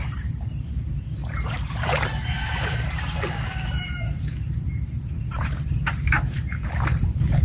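Rustling of water spinach leaves and light splashing as an angler moves a long fishing pole and line through the weeds, over a steady low rumble. A distant rooster crows between about one and a half and three and a half seconds in.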